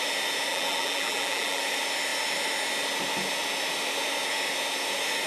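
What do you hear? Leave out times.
Heat gun running steadily: a constant rush of blown air with a steady whine from its fan motor, as it shrinks heat-shrink tubing over the joints of tent-pole sections.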